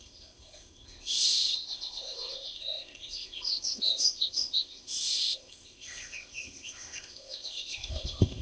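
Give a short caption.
Small birds chirping and singing all through, with short repeated high calls and a few brief rasping bursts.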